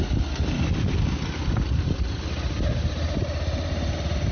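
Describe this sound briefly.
A motorbike's engine running as it rides along, its note rising and falling, with heavy wind rumble on the microphone that comes and goes. The sound breaks off abruptly at a few points.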